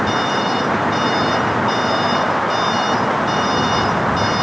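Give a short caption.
Airbus A330 jet airliner on landing approach, its engines making a steady rush of jet noise.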